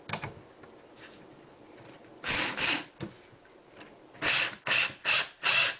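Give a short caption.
Ryobi 18-volt cordless drill driving a two-and-a-half-inch deck screw into wood, its motor whining in short bursts.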